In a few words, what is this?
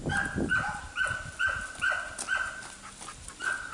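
dog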